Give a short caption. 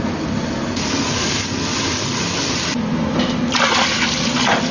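Kitchen work: a steady watery hiss.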